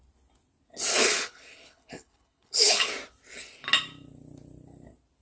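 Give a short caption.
A man breathing out hard in three forceful puffs while lifting a dumbbell.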